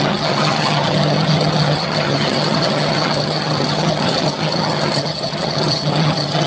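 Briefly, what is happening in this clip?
Wind rushing over the microphone of a handlebar-mounted camera on a road bike in motion, with tyre and road rumble from the asphalt: a steady, loud rush that buffets unevenly.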